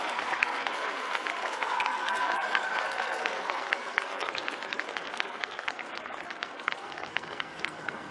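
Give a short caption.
Arena audience applauding.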